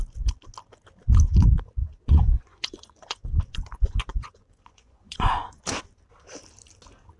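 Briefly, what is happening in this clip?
Close-miked chewing of soft steamed momos dipped in tomato chutney: wet mouth clicks and smacks with repeated soft chews.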